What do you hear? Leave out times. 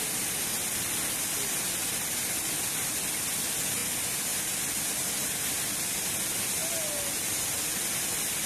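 Water pouring down a concrete weir into a churning pool: a steady, unbroken rush with a strong hiss.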